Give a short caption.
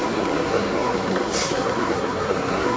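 A vehicle's engine running steadily as it drives slowly, heard from on board as a constant drone with a low hum.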